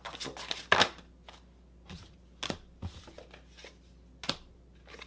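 Tarot cards being handled and laid down on a wooden table: a quick run of papery flicks, then a few sharper, separate card snaps.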